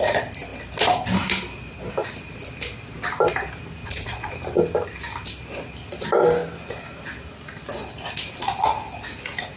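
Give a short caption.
Scattered soft crunches and clicks of cauliflower florets being cut and broken with a knife over a steel pot, along with a golden retriever chewing the cauliflower bits it picks off the floor.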